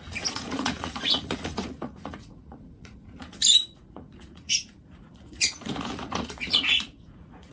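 A small parakeet scrabbling about in a plastic swing-lid bin, with the plastic bin bag rustling and the lid knocking as it tips, in two bouts of scratchy rustling. Two short sharp sounds come near the middle.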